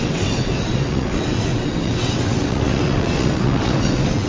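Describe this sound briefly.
Freight train cars rolling past, the steel wheels squealing in high, thin tones that come and go over the steady running noise of the train.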